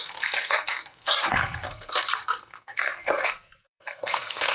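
Clear plastic packaging crinkling and rustling in irregular bursts, with small clicks of hard plastic, as a toy figure is worked out of its bag.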